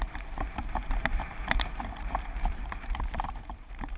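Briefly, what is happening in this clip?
A mountain bike rolling fast down a rough dirt singletrack, heard from the rider's own camera: a stream of irregular clicks, knocks and rattles as the bike goes over bumps, with a low wind rumble on the microphone.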